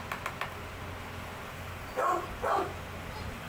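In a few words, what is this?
puppy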